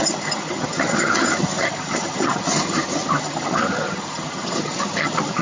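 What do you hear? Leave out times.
Two dogs, a Jack Russell terrier and a black-and-white collie-type dog, play-wrestling on grass: faint, short, irregular dog noises and scuffling.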